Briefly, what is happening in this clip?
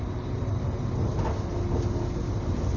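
Train running along the track: a steady heavy rumble.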